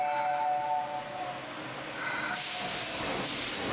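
Osaka Metro Midosuji Line subway train moving at the station platform. A loud hiss of train and rail noise sets in about two and a half seconds in, after some steady tones fade out in the first second and a half.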